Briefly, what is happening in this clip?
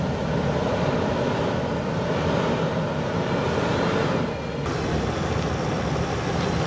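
Toyota Land Cruiser Prado's engine running hard under load while its tyres spin and churn in deep mud.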